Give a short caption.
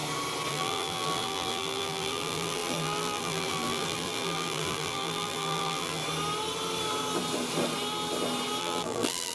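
Pneumatic dual-action (DA) sander running against the sheet-steel inner fender panel, a steady whine whose pitch wavers slightly as the pad is pressed into the metal.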